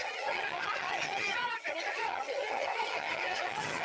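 Several people talking at once in lively chatter, voices overlapping so no single speaker stands out.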